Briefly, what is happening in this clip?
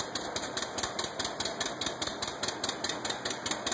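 Early vintage tractor engine running steadily on its first start under its owner.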